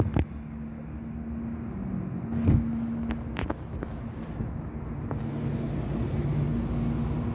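Steady low mechanical hum, like a motor running, with a few sharp clicks and a louder knock about two and a half seconds in.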